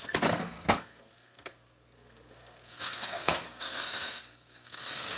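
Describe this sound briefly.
Handling sounds as a head of broccoli is fetched and laid on a cutting board.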